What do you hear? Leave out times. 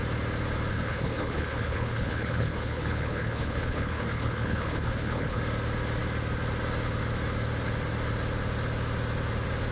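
Cessna 172's piston engine and propeller droning steadily in cruise flight, heard loud inside the cabin.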